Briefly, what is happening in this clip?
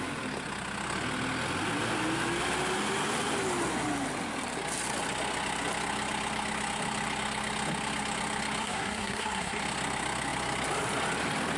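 Kubota M6060 tractor's four-cylinder diesel engine running as the tractor is driven about, its engine speed rising and falling several times.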